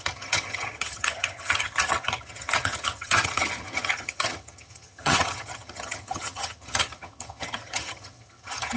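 Packaging crinkling and rustling as it is handled and unwrapped, with a couple of sharper crackles about three and five seconds in.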